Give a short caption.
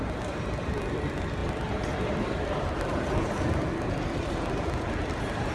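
Airport terminal hall ambience: a steady hum and rumble with indistinct background voices of travellers.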